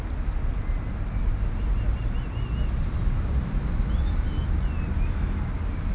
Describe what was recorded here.
Traffic Sound, The sound traveling through the subway, Trafficking flute master, 're Playing flute sounds, Flute sounds, Zoom H6+ Soundman OKM II